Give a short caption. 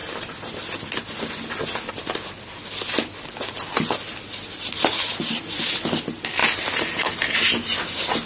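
Crocheted cotton fabric rustling and scraping as hands stretch the bag sideways and work it over a book, with scattered soft clicks.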